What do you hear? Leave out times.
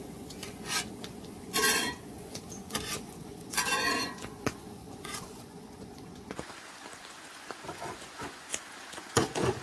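A wire whisk beating French toast batter in an aluminium pot, scraping and clinking against the metal, with sharper clinks of metal tongs on the pot.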